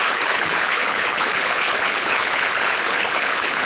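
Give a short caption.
The last piano chord fades out.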